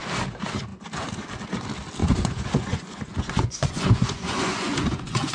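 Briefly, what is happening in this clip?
Cardboard box flaps and moulded pulp packing trays scraping, rubbing and knocking as they are pulled out of a shipping box, with irregular scuffs and thumps throughout.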